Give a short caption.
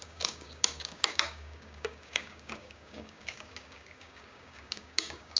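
A rubber balloon being stretched over the rim of a cut-down aluminium drink can by hand: irregular light clicks, taps and crinkles of the thin aluminium and rubber under the fingers.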